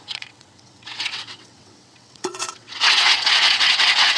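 Parched corn kernels tipped from a metal pan into a plastic bowl: a dense, rattling patter of many small hard hits. Two brief rattles come in the first second and a half, then a single clink with a short ring, then a louder, longer pour starting about three seconds in.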